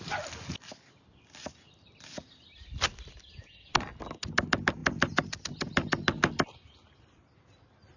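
A knife chopping green onions on a wooden stump board: a few single knocks, then a fast, even run of strokes, about nine a second, for nearly three seconds, stopping about six and a half seconds in.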